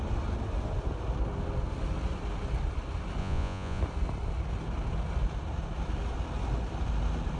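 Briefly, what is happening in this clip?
Nissan 350Z's VQ35HR V6 engine driven hard on track, heard from inside the cabin over loud wind and road noise; the engine note rises and falls repeatedly.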